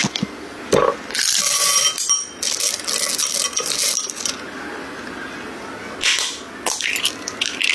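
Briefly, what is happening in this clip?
Short bursts of baking-prep handling sounds separated by pauses: paper rustling around a block of butter, chocolate pieces clicking in a glass bowl as a silicone spatula stirs them, and light taps and clinks on glass.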